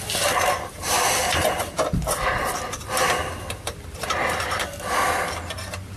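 A person breathing quietly in repeated soft breaths while working overhead under a car, with a few faint clicks of small metal parts being handled.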